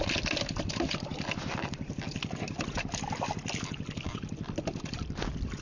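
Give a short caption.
Hands digging and scooping in waterlogged mud: wet squelching and trickling water.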